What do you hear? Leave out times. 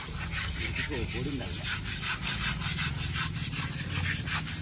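Hand scrubbers rasping over a wet elephant's hide in quick repeated strokes, over a low steady hum.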